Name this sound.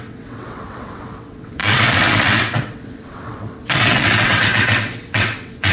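yarn spool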